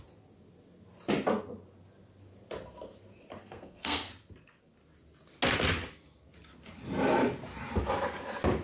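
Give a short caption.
A series of sharp knocks and bumps from wooden, melamine-faced cabinet panels and a quick-release bar clamp being handled: the clamp is taken off and set down, and the cabinet is shifted.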